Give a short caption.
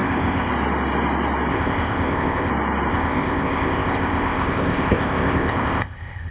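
Heavy diesel road-building machinery, a motor grader and a single-drum road roller, running steadily at work.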